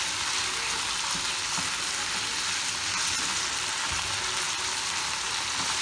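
Minced meat with peppers and tomato sauce frying in oil in a pan, sizzling steadily while a wooden spatula stirs it.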